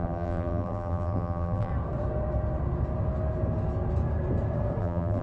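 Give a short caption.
BredaMenarinibus Avancity city bus under way, heard from inside the passenger cabin.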